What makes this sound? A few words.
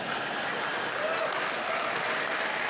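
audience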